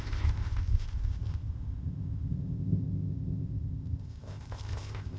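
Hard dolly wheels rolling over a concrete sidewalk under a heavy wooden cabinet: a steady low rumble with light rattling at the start and again near the end.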